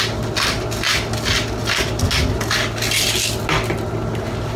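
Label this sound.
pepper mill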